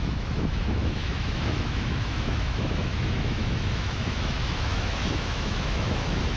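Breaking surf washing over rocks, a steady rushing hiss, with wind buffeting the microphone in a heavy low rumble.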